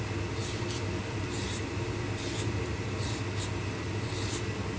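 Vegetables being peeled by hand: short scraping strokes, about six of them, one every second or less, over a steady low hum.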